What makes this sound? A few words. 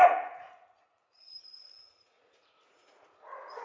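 dog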